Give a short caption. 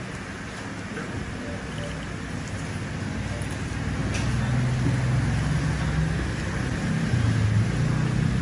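A steady low rumble of background noise.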